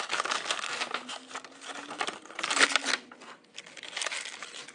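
Clear plastic toy packaging crinkling and crackling as it is pulled and handled, coming out of a cardboard box. The crackle is irregular and is loudest a little under three seconds in.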